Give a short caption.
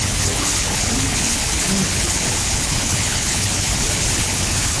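Steady background hiss with a low hum underneath and faint distant voices.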